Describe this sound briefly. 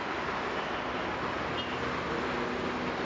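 Steady street traffic ambience, a continuous hum of passing cars with faint voices.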